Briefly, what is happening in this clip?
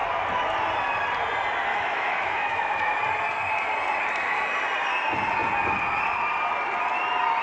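Arena crowd cheering, shouting and applauding, a steady din of many voices, reacting to a kickboxer knocked down by a high kick.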